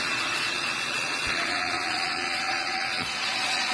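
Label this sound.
vacuum cleaner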